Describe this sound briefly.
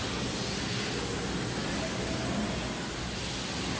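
Hwacheon Hi-Tech 450CL CNC lathe running without cutting, its spindle and drives giving a steady whirring hiss with faint humming tones.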